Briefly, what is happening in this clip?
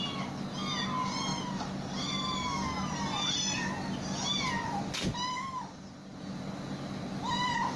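Cats meowing.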